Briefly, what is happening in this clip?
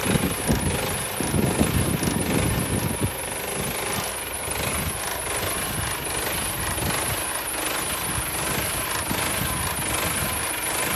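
Mercedes Actros 1840 tractor unit's 400 bhp Euro 6 diesel engine idling steadily.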